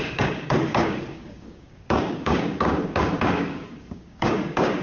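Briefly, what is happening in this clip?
Wooden mallet striking the top rail of a freshly glued wooden frame, driving the tenons home into their mortises.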